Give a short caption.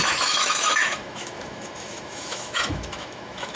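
Metal M-Lok handguard sliding over the barrel nut onto an AR-15 upper receiver.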